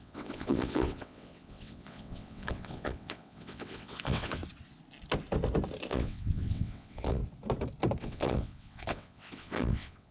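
The hinged plastic cover of an outdoor coax cable enclosure being opened and handled. It makes irregular knocks, clicks and thunks, with the loudest cluster of thunks near the end.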